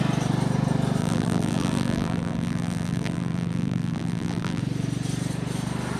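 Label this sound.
lawn mower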